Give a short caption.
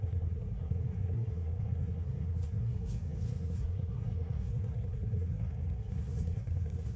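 Side-by-side UTV engine working at low speed as it crawls over rocks.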